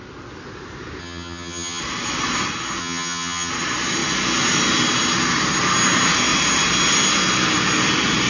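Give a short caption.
Jet airliner engines: first a Boeing 737 on the runway.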